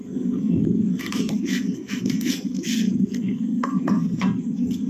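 Cardboard box and paper insert being handled: irregular rustling, scraping and light taps of card and paper, over a steady low hum.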